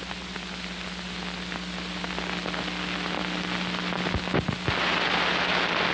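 Soundtrack noise from a worn copy of old film transferred to VHS: hiss with a steady low hum and scattered crackling clicks. The clicks grow denser into a cluster of loud pops about four seconds in, then a louder burst of hiss cuts off suddenly near the end.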